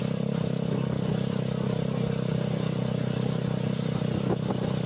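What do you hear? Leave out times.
Suzuki Satria FU 150cc single-cylinder four-stroke motorcycle engine in a homemade buggy, running steadily at a fairly even speed while driving.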